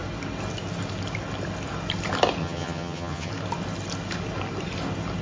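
Yellow liqueur poured from a bottle into a stainless steel bowl of egg-yolk and milk mixture, trickling into the liquid. There is a sharp knock at the start and another about two and a half seconds in, over a steady low hum.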